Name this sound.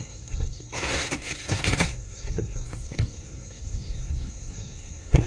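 deck hatch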